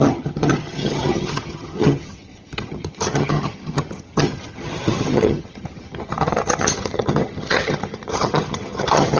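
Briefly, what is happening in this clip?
A large cardboard shipping box being cut open and unpacked by hand: irregular cutting, scraping and crinkling of cardboard and packing material, with frequent sharp clicks.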